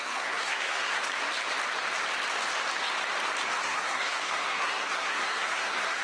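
Audience applauding steadily, the clapping of many hands going on without a break.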